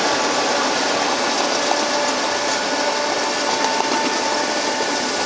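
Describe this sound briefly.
A 1.6-inch-scale EMD F7 riding locomotive, powered by a 16 hp Briggs & Stratton V-twin engine, runs along the track with its control car. The result is steady running and wheel-on-rail noise, with faint whining tones that slowly rise and fall in pitch.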